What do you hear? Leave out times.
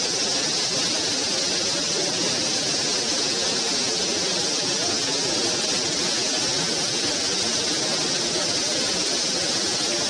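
Heavy rain pouring onto a concrete surface, a steady hiss of splashing drops.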